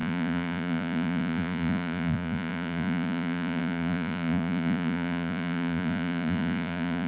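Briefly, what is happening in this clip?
Steady hum of network equipment cooling fans, with a constant low tone.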